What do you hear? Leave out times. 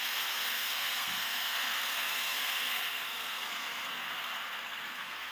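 Batter sizzling on a hot oiled tava griddle as a ghavan is ladled out and spread.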